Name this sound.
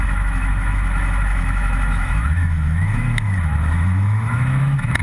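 motorcycle engine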